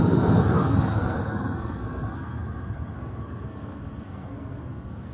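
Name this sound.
gas torch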